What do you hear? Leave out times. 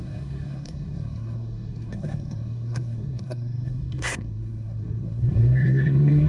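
Mitsubishi Eclipse engine idling steadily, heard from inside the cabin, with a couple of sharp clicks.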